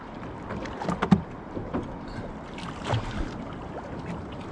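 Water lapping and slapping against a small boat's hull, with light wind, broken by a few brief knocks and clicks. The sharpest knock comes about a second in.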